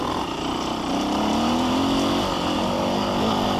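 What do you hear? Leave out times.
Dirt bike engine heard from an onboard camera while riding a motocross track.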